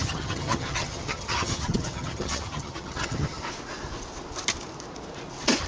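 A dog panting, with scattered short clicks and a few soft thumps.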